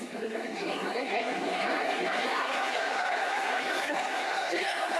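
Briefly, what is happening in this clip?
Audience chatter in a large hall.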